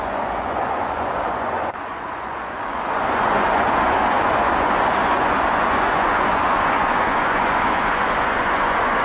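Steam locomotive working a passenger train, a steady rush of exhaust and running noise that grows louder from about two and a half seconds in.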